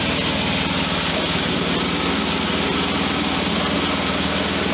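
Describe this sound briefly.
1963 Wheel Horse 633 garden tractor's engine running steadily.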